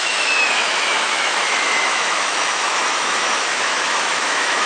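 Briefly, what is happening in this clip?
Pratt & Whitney F119-PW-100 turbofan running with its afterburner lit on a test stand.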